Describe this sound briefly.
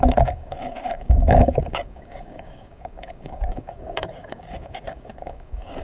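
Muffled underwater sound through a camera's waterproof housing as a spearfisher swims: a steady faint hum, broken by several short bursts of knocking and rumbling.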